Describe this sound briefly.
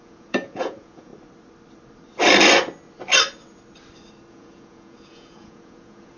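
Aluminium desk phone stand being handled: scattered metallic clicks, taps and short scrapes.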